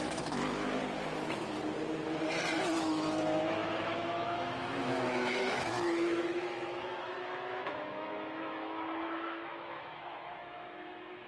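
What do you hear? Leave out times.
Several race cars going past one after another at racing speed, their engines revving hard, pitch climbing and dropping as each car passes.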